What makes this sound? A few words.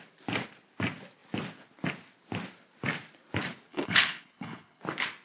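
footsteps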